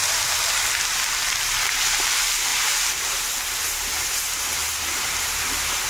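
Onion, ginger and garlic paste sizzling steadily in hot mustard oil in an aluminium kadhai as it is stirred with a spatula, the first frying of a curry masala. The sound cuts out for an instant near the end.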